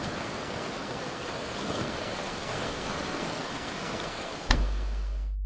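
Sea waves breaking on rocks, with wind. About four and a half seconds in, a sudden hit is followed by a deep steady low hum as the surf drops away, cut off near the end.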